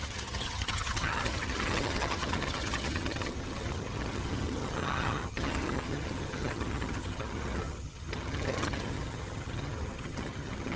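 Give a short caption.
Mountain bike riding down a rough, rocky trail: tyres crunching and the bike rattling and clattering over the bumps, with a steady low rumble of wind on the action camera's microphone.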